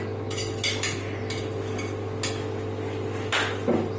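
Metal ladle clinking against a ceramic bowl and plate as pasta is spooned out: several separate clinks, the loudest about three and a half seconds in, over a steady low hum.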